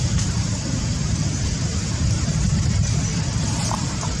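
Steady low outdoor rumble with an even hiss above it, and two faint short chirps about four seconds in.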